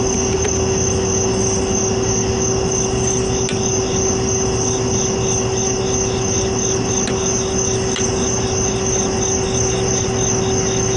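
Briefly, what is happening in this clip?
Crickets chirping in a steady, fast, unbroken trill.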